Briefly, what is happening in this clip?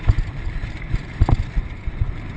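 Carrera mountain bike rattling down a rough track: a steady low rumble of tyres over dirt and stones, with frequent sharp knocks and clatters from the bike and its suspension fork over bumps.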